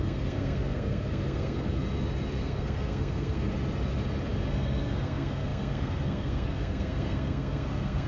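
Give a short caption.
Helicopter in flight heard from inside the cabin: a loud, steady low drone of rotor and engine, with a thin, steady high whine above it.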